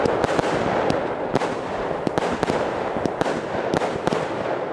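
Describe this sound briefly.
Firework battery (PGE Italian Power 1) firing shot after shot.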